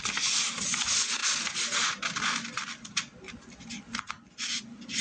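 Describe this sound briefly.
A sheet of origami paper being rolled into a tube under the hands and rubbed against the tabletop: loud paper rustling and rubbing in uneven strokes.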